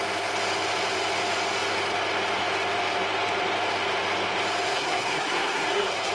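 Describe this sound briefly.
Harrison M300 geared-head lathe running steadily with a gear whine, while a parting-off tool cuts through the spinning part, adding a higher cutting hiss that comes and goes.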